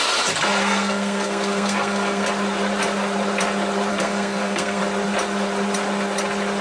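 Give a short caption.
Samsung Eco Bubble front-loading washing machine running its wash cycle.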